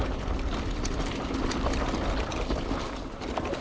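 Mountain bike rolling fast down a dirt trail strewn with dry leaves: a steady, heavy low rumble of the ride with a scatter of small clicks and rattles from tyres on leaves and twigs and from the bike itself.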